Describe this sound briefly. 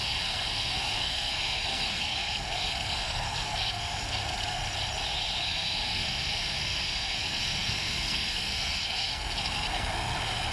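Riding at speed on a Ducati GT1000 motorcycle: steady wind rush over the microphone mixed with the air-cooled V-twin's engine note.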